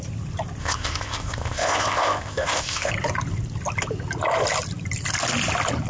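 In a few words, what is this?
water lapping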